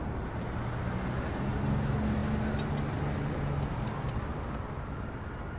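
A steady low rumble of background ambience, traffic-like, with a few faint ticks. At the start, the tail of a loud boom is still dying away.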